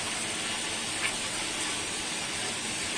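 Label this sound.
hiss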